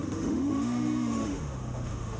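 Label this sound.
motorcycle engine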